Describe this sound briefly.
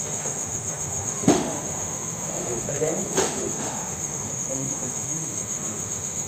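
Insects chirping in a steady, high, pulsing trill, with faint voices in the background. A few sharp clicks cut through.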